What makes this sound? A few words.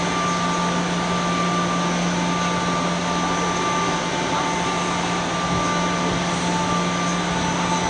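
metro train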